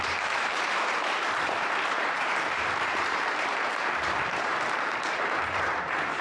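Audience applauding: many people clapping at once. It starts suddenly and dies away near the end.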